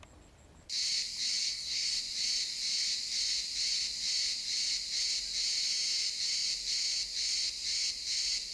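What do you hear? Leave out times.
A cicada singing.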